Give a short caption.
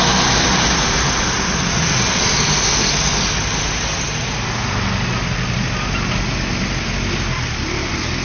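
Road traffic on a paved street: vans and motorcycles driving past.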